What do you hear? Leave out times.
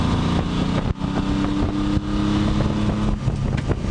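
Pontiac Fiero race car's engine heard from inside the cabin under hard acceleration, its pitch climbing steadily and dropping back at each gear change, a few times over.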